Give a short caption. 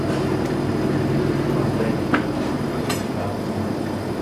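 Steady machine hum with a few light clinks.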